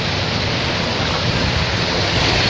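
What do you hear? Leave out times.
Gentle surf washing onto a sandy beach: a steady, even rush without distinct separate wave breaks.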